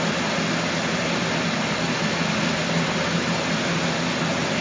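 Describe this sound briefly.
Lampworking torch flame burning steadily with a constant rushing hiss, with a low hum underneath, while glass is heated in the flame.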